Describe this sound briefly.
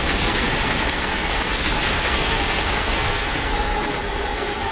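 Greyp G6.3 electric mountain bike being ridden on a trail: a steady electric-motor whine over a rumble of tyre and wind noise.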